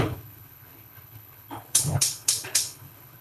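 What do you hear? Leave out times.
A heavy pot of water is set down on a gas stove's grate with a single clunk.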